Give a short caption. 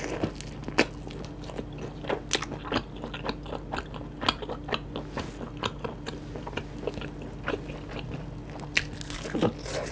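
Close-miked biting and chewing of yangnyeom chicken, sauce-coated Korean fried chicken: a run of short, crisp crunches, denser in a few bursts, over a faint steady hum.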